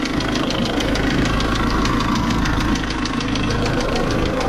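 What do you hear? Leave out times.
Mitsubishi L200 turbodiesel engine running steadily with a quite loud, rapid, regular knocking, ticking noise. The knock's cause is not yet found: the oil level is fine and a new cam belt did not cure it.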